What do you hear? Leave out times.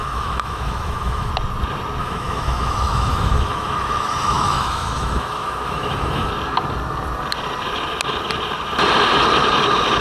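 Motorcycle ridden on a wet road in the rain, heard from an onboard camera: a steady rush of wind and road noise with scattered sharp ticks.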